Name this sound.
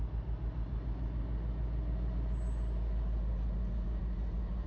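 diesel locomotive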